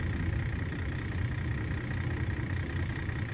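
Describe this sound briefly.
Mercedes-Benz O-400RSD bus chassis's diesel engine running steadily at idle.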